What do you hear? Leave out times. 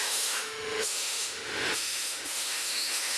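Sunnen HBS-1300 resurfacing machine taking a heavy cut across the deck of a welded Volvo 240 cylinder head: a steady hiss with scattered sharp ticks.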